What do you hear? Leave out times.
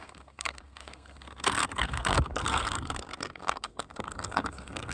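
Clear plastic soft-bait bag crinkling as it is handled right at the microphone while a soft-plastic lure is pulled out of it.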